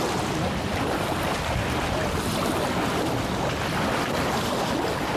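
Small lake waves lapping on a sandy shore, with wind: a steady wash of noise, with a few faint sharp ticks.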